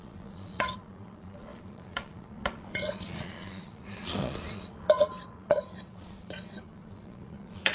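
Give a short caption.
Metal spoon clinking and scraping against a steel container as noodles are served out onto a plate: scattered sharp clinks, several ringing briefly.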